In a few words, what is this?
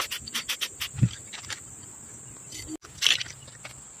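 spray can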